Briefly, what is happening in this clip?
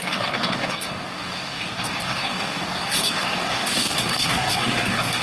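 Heavy diesel earthmoving machinery working, its low engine note stepping up and down in pitch several times over a constant clatter and scrape.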